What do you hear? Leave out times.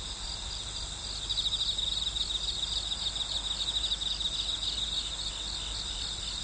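Night insects calling in chorus: a pulsing, high trill that swells and fades over a steadier, higher buzz, with a low steady rumble underneath.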